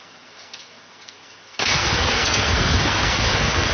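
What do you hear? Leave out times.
Rain falling on wet pavement and a puddle.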